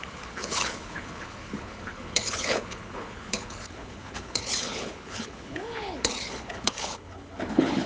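Metal spatula scraping and clanking against a metal kadai as spice-coated mixed vegetables are stirred, in irregular scrapes and knocks.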